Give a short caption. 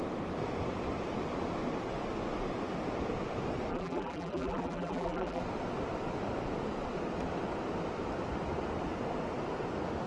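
River water rushing steadily, an even hiss of flowing current.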